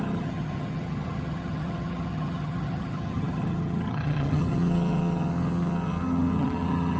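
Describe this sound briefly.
Side-by-side UTV engine running steadily.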